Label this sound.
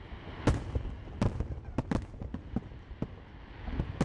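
fireworks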